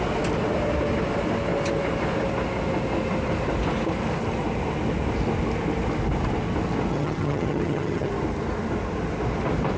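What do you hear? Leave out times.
Keisei 3500 series electric train running, heard aboard: wheels clacking over rail joints while the motor and gear whine slowly falls in pitch as the train slows.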